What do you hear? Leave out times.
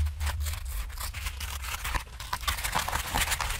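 Foam pipe insulation being pushed and pressed along a plastic condensate pipe by hand.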